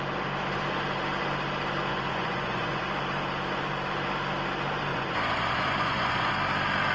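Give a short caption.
Gas chainsaw running at full throttle through a tree trunk.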